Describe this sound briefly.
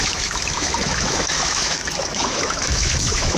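Canoe paddle dipping and pulling through calm lake water, with irregular splashes and water lapping against the canoe.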